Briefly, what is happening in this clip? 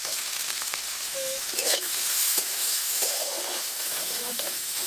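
Chopped onions frying in hot oil in a metal kadai: a loud, steady sizzle. A metal spatula scrapes and clicks against the pan as the onions are stirred.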